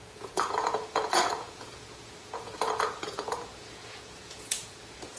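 Okra pods being packed into a glass jar: several short knocks and taps of pods against the glass, with a single sharp click near the end.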